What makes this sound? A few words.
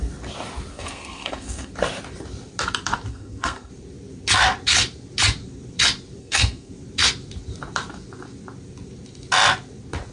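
electric screwdriver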